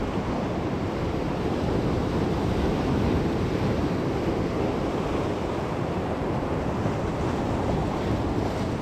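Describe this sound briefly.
Sea surf breaking and washing over shoreline rocks: a steady, continuous rushing of waves and foam.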